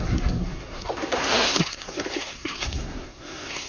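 Water sloshing and splashing unevenly at close range, as a large hooked fish is played in near the bank.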